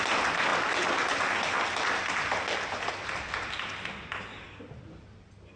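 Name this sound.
applause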